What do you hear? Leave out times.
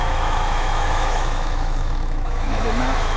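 Steady low engine hum.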